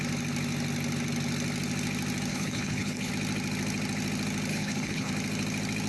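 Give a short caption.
TDI PD (pump-nozzle) turbo-diesel engine idling.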